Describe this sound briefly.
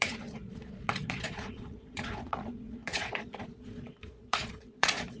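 A spoon stirring and scraping through a bowl of sliced spices, oil and salted fish, with irregular clicks of the spoon against the bowl.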